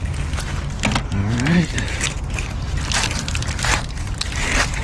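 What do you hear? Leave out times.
Irregular crackling, crunching and scraping from an AC hose in corrugated plastic split-loom tubing being pulled and worked free by gloved hands, over a steady low rumble.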